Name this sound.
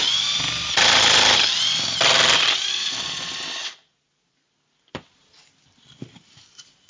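power tool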